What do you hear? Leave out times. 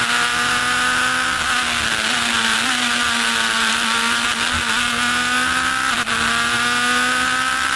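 Onboard sound of an open-cockpit sports racing car's engine at racing pace.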